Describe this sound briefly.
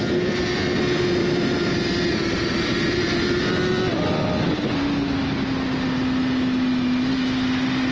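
BMW S1000RR's inline-four engine running at high, fairly steady revs under rushing wind. The engine pitch drops a few times and climbs again as the rider changes gear and accelerates.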